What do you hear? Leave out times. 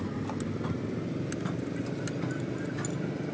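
Truck diesel engine fitted with an inline injection pump idling steadily with an even, rapid clatter. A few light metallic clinks of hand tools are heard on top.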